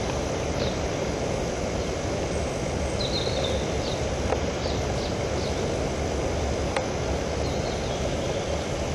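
Woodland ambience: a steady hiss with faint, high bird chirps, broken by two sharp clicks, one about halfway through and one about two and a half seconds later.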